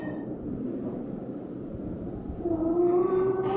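A man singing unaccompanied: a short quiet pause, then about two and a half seconds in a long held sung note with a slight glide in pitch.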